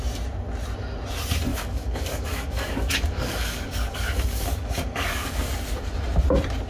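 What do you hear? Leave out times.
Hands rubbing and smoothing freshly glued paper flat onto a cardstock file folder: a series of short dry brushing strokes.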